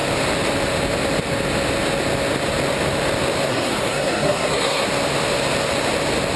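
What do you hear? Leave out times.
Electric motor and propeller of an RC airplane running steadily, heard from a camera mounted on the plane: one steady whine over a broad rush of air noise.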